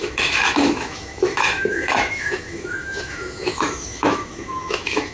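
A metal fork clicking and scraping against a plastic food container as salad is picked up, in a series of faint, irregular short clicks.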